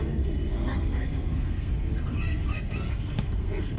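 Wind rumbling steadily on the microphone, with faint distant shouts from players and spectators around the ball field and a single short knock near the end.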